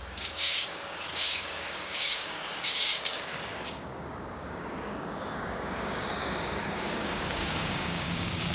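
Five footsteps in wet snow and slush at walking pace. Then a car approaches on a wet, slushy road, its engine rumble and tyre hiss slowly growing louder.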